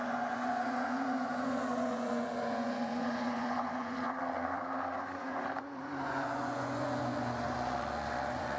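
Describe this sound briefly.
BMW E36 3 Series cars driven hard on a racetrack, their engines running at steady high revs.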